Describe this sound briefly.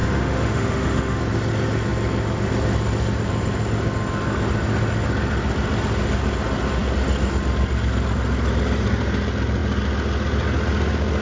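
A BNSF double-stack intermodal container train rolls past close by, its well cars' wheels making a steady, loud rumble on the rails. A thin, high, steady whine sits above the rumble.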